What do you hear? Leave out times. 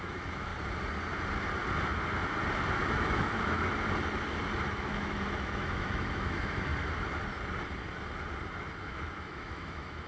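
1985 Suzuki GS700ES motorcycle's inline-four engine running at road speed, largely covered by wind rush on the microphone. A faint engine note drifts up and down in pitch.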